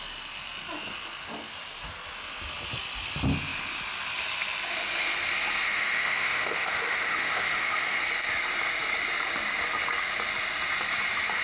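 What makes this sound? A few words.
electric toothbrush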